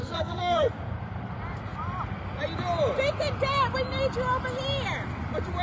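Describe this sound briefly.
Road traffic going by close at hand, a truck among it.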